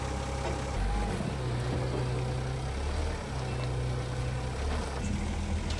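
Nissan forklift's engine running, its low note stepping up and down a few times.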